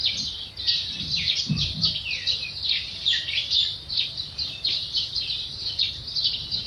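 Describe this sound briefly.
Steady chorus of birds chirping rapidly and continuously, high-pitched, with a few soft low rumbles now and then.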